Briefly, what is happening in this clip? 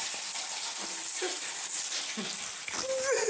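Shower water running, a steady hiss.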